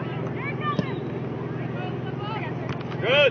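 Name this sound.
shouting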